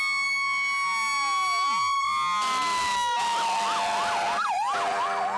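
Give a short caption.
Several fire-truck sirens wailing at once, their rising and falling pitches out of step with one another.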